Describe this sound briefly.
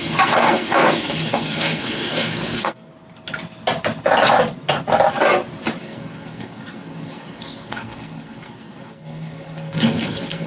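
Food sizzling loudly as it is tipped into a wok of hot oil.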